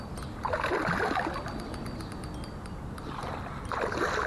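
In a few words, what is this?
fish splashing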